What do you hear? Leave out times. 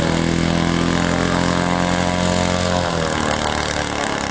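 Turbocharged Sachs KM914A single-rotor Wankel engine running a fan boat's propeller, its pitch rising and falling as the engine speed changes.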